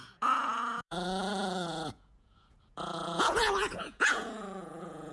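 A Chihuahua growling and grumbling angrily in long, wavering, pitched calls, about four in a row with short breaks, loudest a little past the middle.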